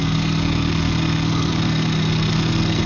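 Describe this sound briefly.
Ford Fiesta ST180's turbocharged 1.6-litre EcoBoost four-cylinder just after its first start on a new stainless tubular exhaust manifold. It settles from a brief flare into a steady idle, heard from the open engine bay, with no exhaust leaks.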